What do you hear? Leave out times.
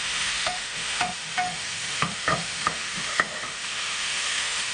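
Sliced onions frying in oil in a frying pan, sizzling, with a wooden spoon tapping and scraping the pan as they are stirred.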